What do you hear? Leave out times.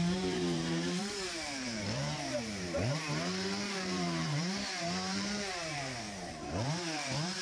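Chainsaw revved up and let back again and again.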